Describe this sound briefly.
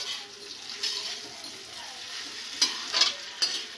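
A spoon stirring chunks of pumpkin in a hot metal kadhai, with irregular scrapes and clinks against the pan over a steady sizzle of frying.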